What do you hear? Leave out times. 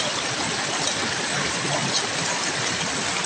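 Creek water running steadily, with a few light clicks of a knife blade striking stone as onions are chopped on a rock.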